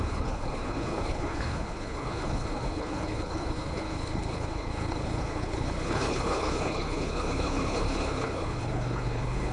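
Bajaj Pulsar 180's single-cylinder engine running as the motorcycle is ridden, under a steady rushing noise. The engine note shifts about six seconds in and again near nine seconds.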